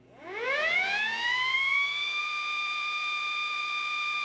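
Small DC motor siren (MS-590) switched on, winding up in pitch over about two seconds to a steady high wail, which it holds.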